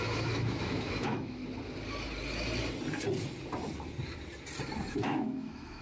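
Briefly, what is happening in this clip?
Heavy diesel earthmoving machinery running.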